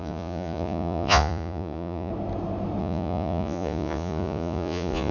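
A few scattered knocks and clicks over a steady low hum, the loudest a single sharp knock about one and a half seconds in.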